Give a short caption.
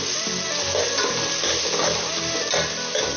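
Whole spices and chopped onions sizzling in hot oil in an aluminium pressure cooker, stirred with a steel spoon.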